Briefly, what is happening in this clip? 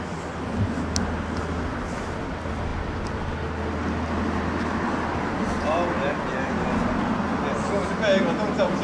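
Town street ambience.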